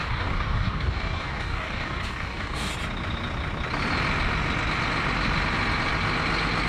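2006 DAF LF75.360 dump truck's diesel engine running at idle, with a short hiss of air about two and a half seconds in. About a second later the engine note rises and gets louder as the truck pulls away and keeps driving slowly.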